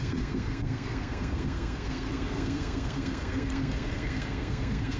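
Steady rumble of the Karachi Express passenger train running along the track, heard from aboard the coach, with a low steady hum running through it.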